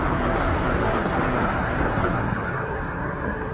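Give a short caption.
Loud steady rush of wind noise on the onboard camera of an FPV model aircraft in flight.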